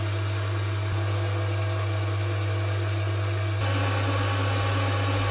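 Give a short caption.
A few clicks and knocks.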